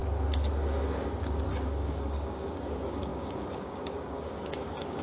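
Small metallic clicks and scrapes of a steel feeler-gauge blade being pushed at the valve clearance under the rocker arm of a Honda Transalp V-twin, over a low hum that fades about halfway. The 0.15 mm blade will not go in: the valve clearance is tight.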